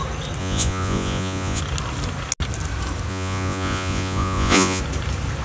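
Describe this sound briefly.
Hands peeling raw river shrimp over a glass bowl.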